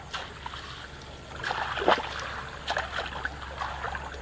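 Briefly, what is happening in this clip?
Shallow water sloshing and dripping as a wet cast net is gathered up and handled by someone wading.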